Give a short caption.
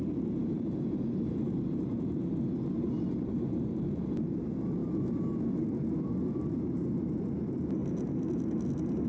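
Cabin noise of a jet airliner in flight, heard at a window seat: a steady, loud low rumble that starts and stops abruptly.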